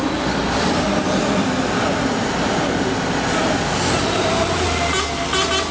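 Big diesel engines of two truck tractor units running steadily at a drag-race start line. About five seconds in comes a quick series of short, high-pitched toots.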